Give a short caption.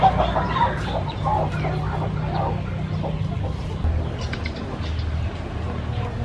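Chickens calling.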